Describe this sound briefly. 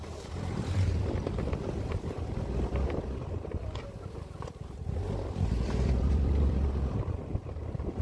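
Wind buffeting the microphone over the rumble of a vehicle on the move along a rough road, swelling and easing in gusts.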